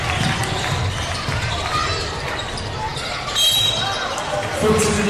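Basketball game sound in an arena: a ball bouncing on the hardwood over crowd noise. About three and a half seconds in comes a short, high referee's whistle blast that stops play. Near the end a low tone holds for about a second.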